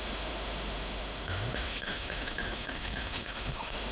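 Red wine being poured from a bottle into a large wine glass, starting about one and a half seconds in: a faint, quick run of small splashes and glugs as the wine hits the glass.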